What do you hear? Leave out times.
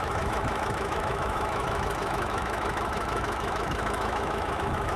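Caterpillar D7 crawler bulldozer's diesel engine running steadily, with small rises and falls in level while the blade is worked on its old hydraulics.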